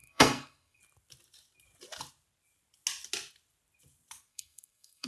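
Plastic slime containers clicking and knocking on a glass tabletop as they are handled and set down: a string of separate sharp knocks, the loudest just after the start.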